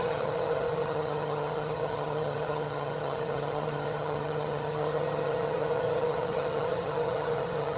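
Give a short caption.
Hot air rework gun's blower running with a steady whir while heating the processor's solder.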